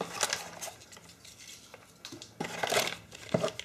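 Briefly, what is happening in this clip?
A parcel's packaging being torn open and handled by hand.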